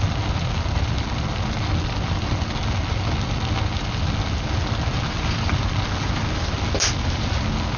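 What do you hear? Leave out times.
Food sizzling in a frying pan, with a utensil knocking and scraping against the pan as it is stirred.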